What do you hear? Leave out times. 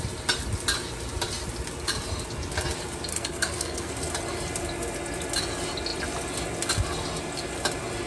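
Stir-frying noodles in a wok over steady sizzling, with a metal spatula clacking and scraping against the wok in quick, irregular strokes.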